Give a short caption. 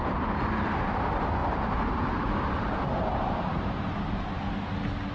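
Steady outdoor background noise: a low rumble under a broad hiss, with no distinct single source standing out.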